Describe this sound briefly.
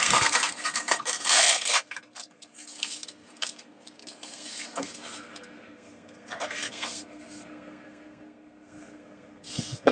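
Styrofoam packing blocks rubbing and squeaking against each other as they are pulled apart and handled, in several bursts with quieter gaps between, over a faint steady hum.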